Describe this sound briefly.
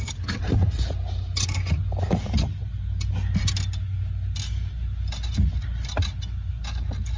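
Cordless drill spinning a long thin bit in the steering shaft's bolt hole to clean its threads.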